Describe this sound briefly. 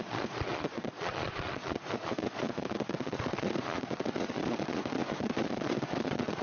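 Aerial fireworks display.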